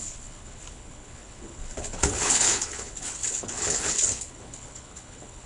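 Rustling and crackling of a large thin plastic TV diffuser sheet being handled and set aside, loudest in two stretches about one and a half and three and a half seconds in.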